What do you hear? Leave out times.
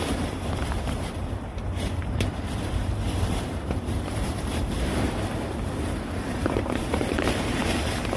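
Clear plastic bag rustling and crinkling as white cubes are shaken out of it onto kindling in a metal fire-box stove.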